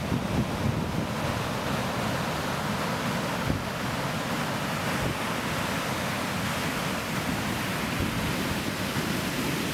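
Big shore-break surf breaking and washing over the sand: a steady, dense rush of whitewater with no let-up.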